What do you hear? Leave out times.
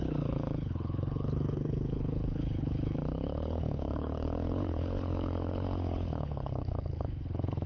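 Honda CRF230F dirt bike's single-cylinder four-stroke engine running under load as it is ridden, revs rising and falling with the throttle.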